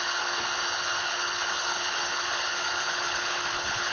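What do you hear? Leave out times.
Cordless hand drill turning a carbide annular cutter through a steel plate at low speed, the motor whining steadily under load with a high, steady whine from the cut.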